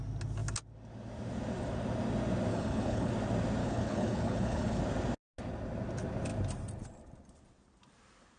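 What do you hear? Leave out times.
Heater and blower of a 1989 Lincoln Town Car's automatic climate control running. A steady hum with a few clicks comes first.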